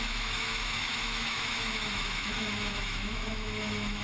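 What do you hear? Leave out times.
Peugeot 206 rally car engine held at high revs, driven hard on a special stage. The engine pitch stays mostly level and dips briefly several times at gear changes and lifts, over steady wind and road noise.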